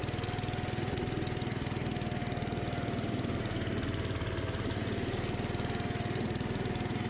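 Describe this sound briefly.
Kohler K241 10 hp single-cylinder engine of a 1972 Gravely Commercial 10A walk-behind tractor running steadily under load while its snowblower throws snow. A faint wavering whine sits over the engine's steady drone.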